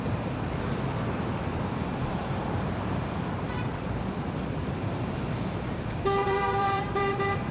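City street traffic noise, a steady rumble and hiss, with a vehicle horn honking twice near the end: one longer honk, then a shorter one.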